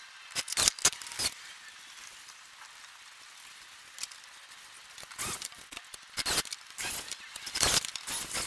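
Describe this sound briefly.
Irregular small clicks, taps and scrapes of parts being handled and fastened on a wooden CNC frame, in scattered clusters with no steady motor running.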